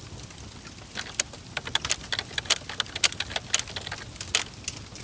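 Fire burning in a fireplace: a low steady rumble with a run of sharp crackles and pops through the middle, fading toward the end.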